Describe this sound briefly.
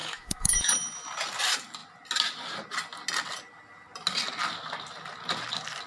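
Metal spatula scraping and knocking against a metal wok as crabs in thick sauce are stirred.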